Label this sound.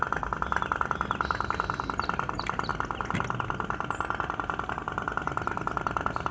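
pop-pop boat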